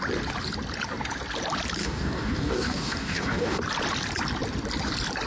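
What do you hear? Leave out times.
Kayak being paddled on a river: repeated splashes of the paddle blades dipping into the water, over a steady wash of water against the hull.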